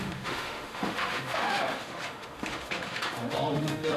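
Shuffling footsteps and scattered knocks on a gritty concrete floor, with low voices in the room.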